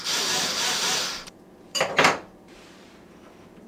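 A cordless drill being handled while a new drill bit is fitted: a steady noisy rattle for about a second and a half, then two short, sharp bursts about two seconds in.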